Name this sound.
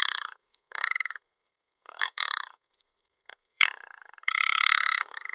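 animal call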